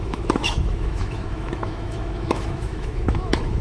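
Tennis balls being struck and bouncing on a hard court: a few sharp pops, the loudest about half a second in, two to three seconds in, and near the end, over a steady low rumble.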